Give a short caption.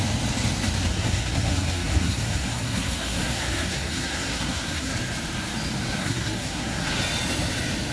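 Double-stack intermodal well cars rolling past: a steady low rumble of steel wheels on rail.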